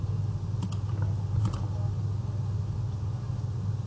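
A few faint, scattered clicks from a computer keyboard and mouse being worked, over a steady low hum.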